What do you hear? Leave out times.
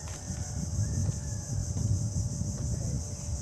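Steady high-pitched insect chorus, an unbroken shrill drone from mangrove insects, over a low rumbling noise, with a few faint clicks.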